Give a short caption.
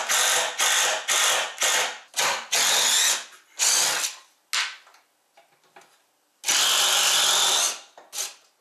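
Cordless drill boring into wood and driving screws.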